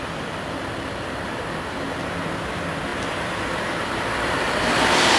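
Scania R560 truck's V8 diesel engine running at low revs as the truck manoeuvres slowly past. It gets steadily louder, and a hiss swells in near the end.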